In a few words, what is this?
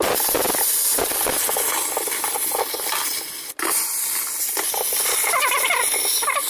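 steamer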